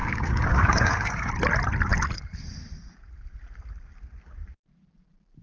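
Muffled rushing water noise picked up by a camera underwater, cutting off about two seconds in to near silence.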